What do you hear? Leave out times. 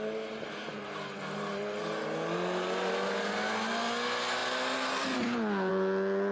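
A slalom race car's engine revving hard, its pitch climbing and falling again and again as it accelerates and backs off between cone gates.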